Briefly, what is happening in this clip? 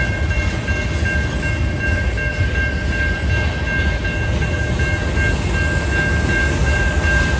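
Freight train rolling through a level crossing.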